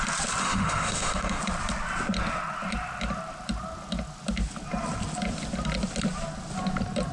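Dry leaves and twigs crackling and clicking underfoot in irregular bursts as a hunter shifts and turns in place, busiest in the first half.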